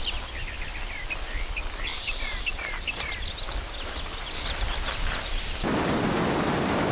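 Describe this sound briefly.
Small birds chirping in quick repeated phrases.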